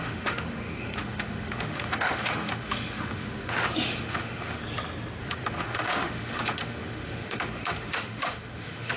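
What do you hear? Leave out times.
Irregular knocks, clinks and scrapes of metal tools and chain-link wire as an old fence post cemented into brick is worked loose.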